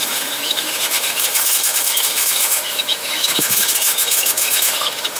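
Ice cubes in a glass of iced coffee clinking and crackling as the glass is lifted and set down: a rapid, scratchy run of small clicks.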